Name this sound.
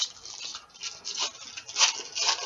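card pack wrapper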